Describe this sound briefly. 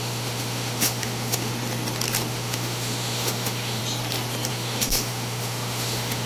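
Thin frosted plastic wrapping being handled and unfolded by hand: scattered soft crinkles and small ticks.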